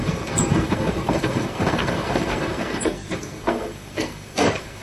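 Exterior roller shutter being hauled up by its pull strap, the slats clattering steadily as they wind onto the roller for about three seconds. A few clicks follow, then a single sharp knock near the end.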